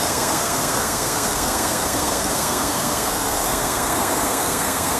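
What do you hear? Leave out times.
Revson Fountain's rows of water jets splashing into the fountain pool: a steady rush of falling water.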